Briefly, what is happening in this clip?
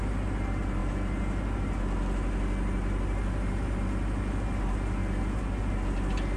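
Engine of a self-built crane wagon running steadily to drive its hydraulic timber crane as the grapple loads brush.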